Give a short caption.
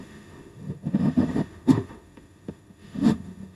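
Sharp knife cutting and paring along the edge of a leather insole on a shoe last, in short rough scraping strokes that come in uneven bursts.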